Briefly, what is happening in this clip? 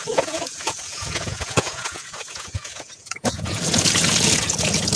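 A stainless-steel sink being scrubbed with scouring powder: scattered light scrapes and knocks.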